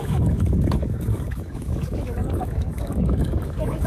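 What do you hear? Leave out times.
Water sloshing around a wire-mesh fish trap held at the surface beside a boat's hull, over a low wind rumble on the microphone, with faint voices.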